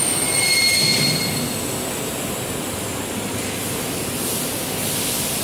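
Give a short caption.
Hand towel paper folding machinery running.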